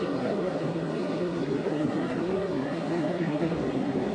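Jerusalem Light Rail tram (an Alstom Citadis) running, heard from inside the car: a steady low rumble of rolling and running noise, with a faint high whine that rises slightly.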